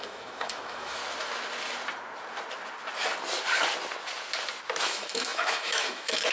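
A socket wrench clicking and knocking against metal as it is fitted to the 10 mm bolt of a snowmobile's idler wheel support block. Scattered clicks start about three seconds in, and a cluster of sharper knocks comes near the end.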